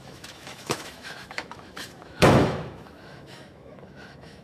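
A flat's front door slamming shut hard, about two and a half seconds in, with a brief ring-out; a couple of fainter clicks come before it.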